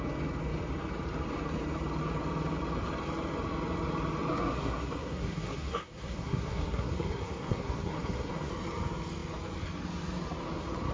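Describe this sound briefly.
Diesel engines running: a BOMAG single-drum road roller working close by.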